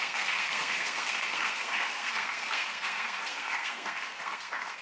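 Audience applauding: dense clapping from many hands, tailing off slightly near the end.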